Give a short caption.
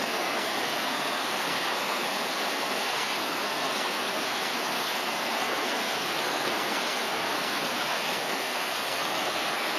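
Steady rushing of whitewater pouring through the Eisbach river's standing surf wave.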